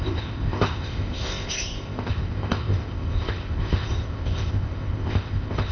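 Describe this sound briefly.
Slow-moving freight train of open box wagons loaded with aggregate rolling past, with a steady low rumble and wheel clatter.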